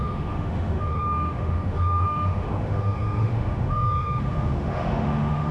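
A truck's warning beeper sounding a single high tone about once a second, over the low rumble of the truck's engine.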